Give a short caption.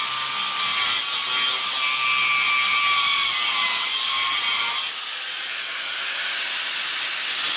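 Handheld corded angle grinder cutting a wooden board. Its motor whine wavers and dips as the disc bites into the wood.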